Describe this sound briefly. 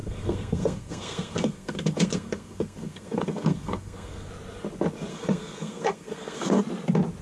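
Small screwdrivers prying at a plastic push-pin trim clip on a Polaris RZR's console panel.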